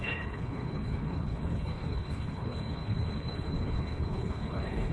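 Inekon Trio Type 121 streetcar running, heard from on board as a steady rumble of wheels on rail, with a brief faint high tone just after the start.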